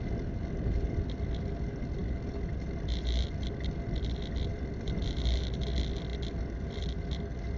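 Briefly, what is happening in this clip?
Steady wind and road rumble on the microphone of a camera mounted on a moving bicycle.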